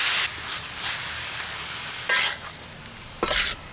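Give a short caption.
Sliced beef stir-frying in a hot metal wok: steady sizzling with many sharp clacks and scrapes of the spatula against the pan.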